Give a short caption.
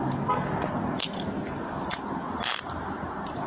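Outdoor parking-lot noise picked up by a police body camera.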